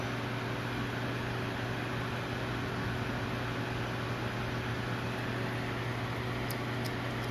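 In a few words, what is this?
machine hum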